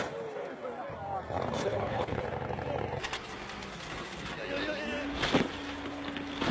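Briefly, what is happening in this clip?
A rally car's engine revving up and down as the car comes along a gravel forest stage.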